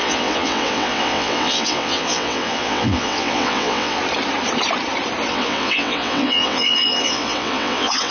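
Shallow river water lapping and trickling around hands rinsing small fish, with scattered small splashes and drips that come thicker near the end.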